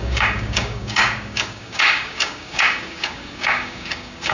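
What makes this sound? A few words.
carburetor choke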